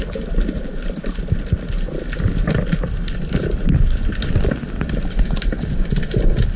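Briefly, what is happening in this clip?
Underwater sound picked up by a camera on a spearfishing dive.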